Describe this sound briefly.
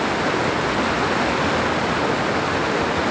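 Loud, steady rush of a rocky creek pouring over a small cascade into a pool, with white water churning over the boulders.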